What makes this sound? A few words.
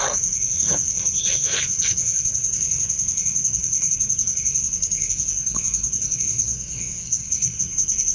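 cricket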